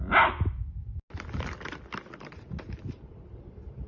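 A Rottweiler puppy gives one bark. Then plastic bags of dog treats crinkle and rattle in quick, irregular clicks and rustles as a small dog paws at them.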